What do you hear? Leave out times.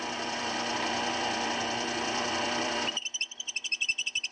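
Drill press running, its motor coming up to a steady hum.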